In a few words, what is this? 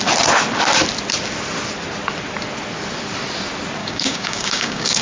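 plastic sleeves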